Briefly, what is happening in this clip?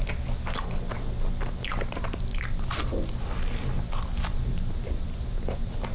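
Close-miked biting and chewing of a soft glazed Krispy Kreme doughnut, with irregular wet mouth clicks and smacks, over a steady low hum.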